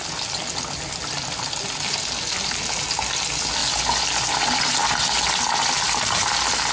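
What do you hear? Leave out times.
Breaded chicken cutlet shallow-frying in a pan of hot oil: a steady sizzle.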